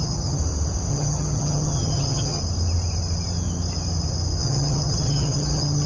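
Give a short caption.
Steady high-pitched chorus of insects.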